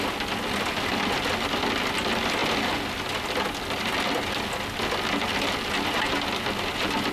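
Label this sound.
rain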